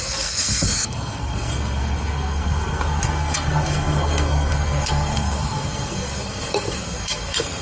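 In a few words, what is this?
vehicle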